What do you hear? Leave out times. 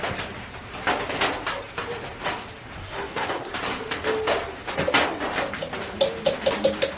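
A chicken making soft, low cooing calls.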